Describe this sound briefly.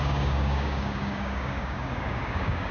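Street traffic.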